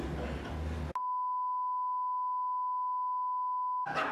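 A single steady beep tone, about three seconds long, cutting in suddenly about a second in and ending just before the close, with all other sound muted under it: a censor bleep laid over the audio. Voices and laughter are heard either side of it.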